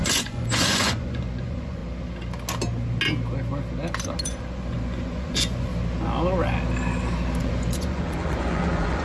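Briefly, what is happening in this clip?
Wrench clicking and metal tools clinking on the lower shock-absorber mount bolts of a Jeep Cherokee's front suspension as the 13 mm nuts are undone, in short scattered clicks over a steady low hum.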